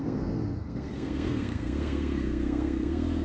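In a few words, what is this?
dirt bike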